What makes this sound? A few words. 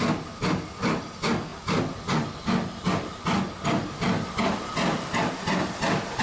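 steam locomotive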